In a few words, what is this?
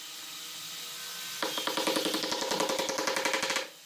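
mallet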